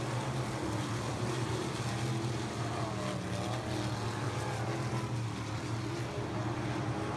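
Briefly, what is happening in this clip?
A field of winged sprint cars racing on a dirt oval, their V8 engines making a loud, continuous drone whose pitch wavers up and down as the cars lift and accelerate through the turns.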